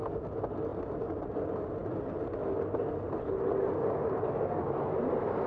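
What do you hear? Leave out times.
Bicycle riding along an asphalt street, heard from a bike-mounted camera.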